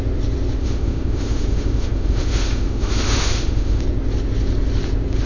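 Paper towel rubbing across a truck tire's tread, wiping leak-check spray off a freshly plugged hole, with one louder rustling wipe about two and a half seconds in. A steady low hum runs underneath.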